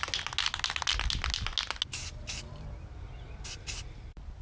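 Aerosol spray paint can rattling quickly for about two seconds as it is shaken, then a few short hisses of spray paint going onto a metal wheel spacer.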